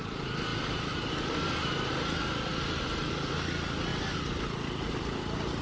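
Motorcycle engine running steadily while being ridden along a rough dirt road, with continuous road noise.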